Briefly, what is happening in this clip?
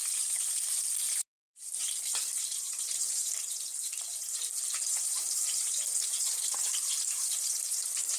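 Gram-flour-battered soya chunks frying in very hot oil: a steady, high sizzling hiss with small crackles, turned now and then with a spatula.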